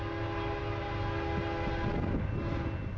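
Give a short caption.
Lead diesel locomotive's air horn, a GE ES44AC, sounding four long blasts as the stack train approaches, over the low rumble of its engines and the train on the rails.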